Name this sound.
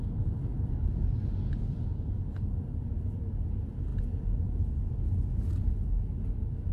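car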